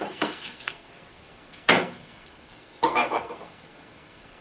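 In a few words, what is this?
frying pan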